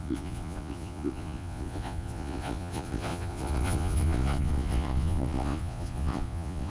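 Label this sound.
horse hooves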